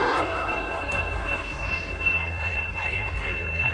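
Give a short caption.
Diesel freight locomotive air horn on the lead SD70M-2 blowing the grade-crossing signal as the train approaches.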